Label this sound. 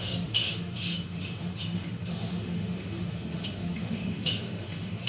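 spatula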